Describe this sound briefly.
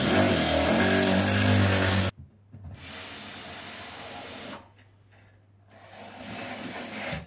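Cordless drill working into a timber batten fixed against a stone wall.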